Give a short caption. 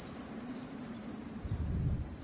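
Steady, high-pitched chorus of insects trilling without a break, with faint low rumbling now and then in the first two-thirds.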